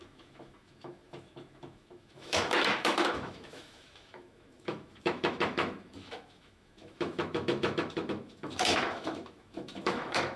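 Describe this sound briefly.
Table football being played: irregular sharp clacks and knocks of the ball and the rod figures striking and rebounding on a foosball table.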